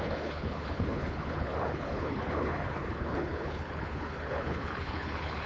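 Distant, steady rumble of an F-16 Fighting Falcon's jet engine as it approaches to land, mixed with wind noise on the microphone.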